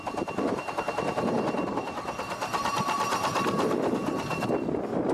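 An engine running fast: a rapid, even rattle with a steady whine over it, which stops about four and a half seconds in.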